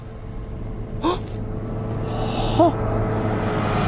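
A car drives up, its engine hum steady and growing louder. Two short vocal gasps cut in over it, and a brief hiss comes about halfway.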